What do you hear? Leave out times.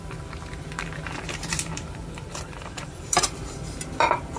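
Corelle dinner plates being handled: several sharp, irregularly spaced clinks and knocks of plate against plate or counter.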